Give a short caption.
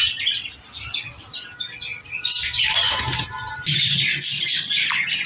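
Indian ringneck parakeets calling.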